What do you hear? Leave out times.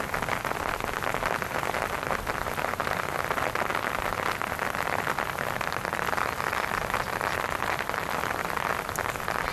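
Steady rain falling on grass, mud and puddles: a dense, even patter of drops.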